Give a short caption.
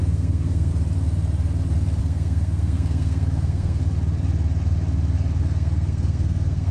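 Steady low engine and road rumble of a vehicle driving along a highway, heard from on board.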